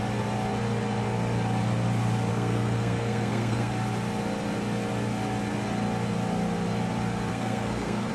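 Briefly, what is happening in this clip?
Steady machinery hum of a running Multistack modular chiller in a plant room, a constant drone with a low electrical-motor tone.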